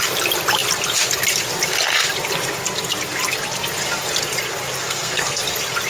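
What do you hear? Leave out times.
Water trickling and splashing into a plastic aquaponics grow bed around a standpipe.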